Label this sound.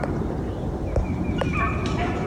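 beagle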